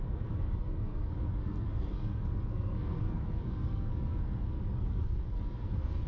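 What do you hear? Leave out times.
Steady low rumble of a car driving along the road: engine and tyre noise, with a few faint ticks.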